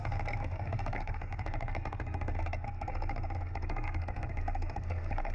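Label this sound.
wind noise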